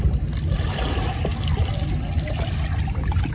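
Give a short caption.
Seawater trickling and lapping among shoreline rocks, over a steady low rumble, with scattered small clicks.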